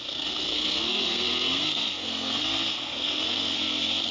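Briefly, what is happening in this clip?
Husqvarna 501 Enduro's single-cylinder four-stroke engine being ridden on a dirt trail, revving up and down again and again with the throttle.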